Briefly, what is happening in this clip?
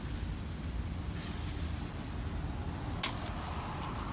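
Insects outdoors, a steady high-pitched buzzing chorus.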